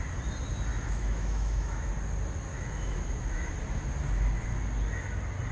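Low, steady background rumble with a faint high-pitched whine and no distinct event.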